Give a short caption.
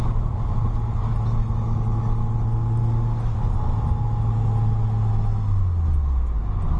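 Turbocharged Peugeot 205 Dimma engine heard from inside the cabin while driving.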